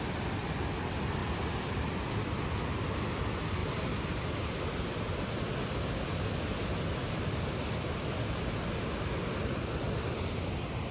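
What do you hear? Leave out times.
Steady rushing of a swollen river in flood, thick with mud and stones.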